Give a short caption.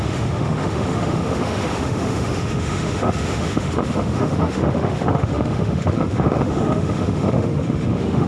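Strong wind buffeting the microphone in a dense, steady low rumble, with choppy sea waves washing against a rock seawall beneath it.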